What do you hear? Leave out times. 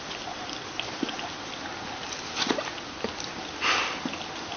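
A miniature pinscher licking yogurt from a small cup held up to it: quiet licks and small clicks.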